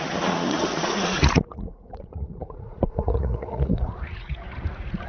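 Water splashing as a Labrador swims with a ball toward a camera at the waterline; about one and a half seconds in, the bright splash hiss cuts off suddenly and the sound turns muffled, with low thuds and gurgling, as the camera dips under the surface.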